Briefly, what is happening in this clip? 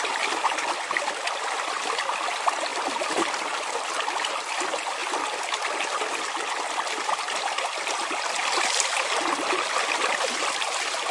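Steady running water, with splashing and dripping from clothes being hand-washed and wrung out over a bucket; a couple of louder splashes stand out.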